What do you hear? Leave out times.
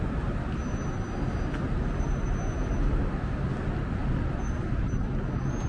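Downtown street traffic: a steady low rumble of passing vehicles.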